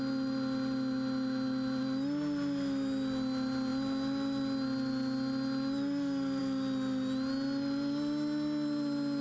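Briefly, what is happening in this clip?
TBS Discovery quadcopter's four brushless motors and propellers running in flight, heard close from the airframe: a loud steady whine made of several close pitches.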